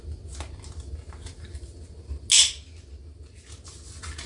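Metal six-ring binder mechanism snapping shut once, sharply, about two and a half seconds in, amid soft clicks and rustles of a plastic cash envelope being worked onto the rings.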